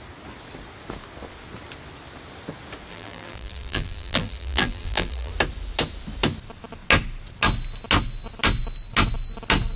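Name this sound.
hammer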